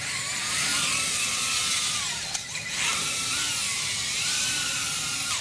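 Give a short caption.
Small FPV cinewhoop quadcopter in flight, its brushless motors and ducted propellers whining, the pitch rising and falling with throttle.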